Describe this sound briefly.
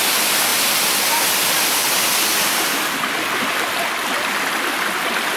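Small waterfall pouring over a rock ledge into its pool.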